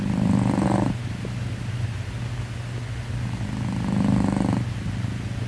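Domestic cat purring: a steady low rumble with two louder swells about a second long, one at the start and one about four seconds in.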